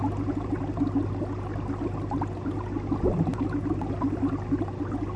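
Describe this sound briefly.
Aquarium filter and aeration running: a steady low hum under continuous bubbling, trickling water.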